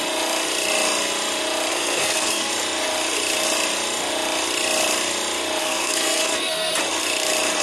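Electric motor of a converted Harbor Freight towable backhoe, about 2 horsepower on 120 V, running steadily and driving its hydraulic pump with a steady hum and hiss. A single click comes near the end.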